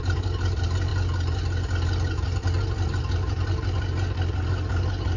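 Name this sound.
boat engine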